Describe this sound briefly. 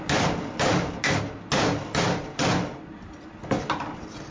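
Hammer striking the rusty steel housing of a ceiling fan motor, a series of sharp metallic blows in bursts, driving the stuck metal housing loose.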